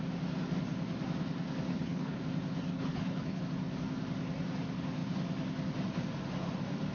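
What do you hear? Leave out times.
Police patrol boat's engine running steadily at low speed, a deep even hum.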